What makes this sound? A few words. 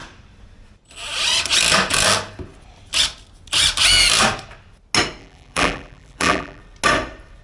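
hammer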